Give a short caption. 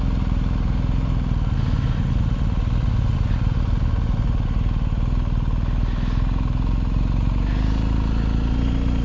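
BMW R1250 GS motorcycle engine running steadily while riding.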